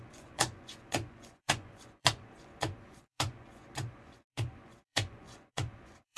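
Hard plastic card holders clicking against each other as cards in toploaders are flipped one at a time from the back of a stack to the front, a sharp click with a dull knock about twice a second.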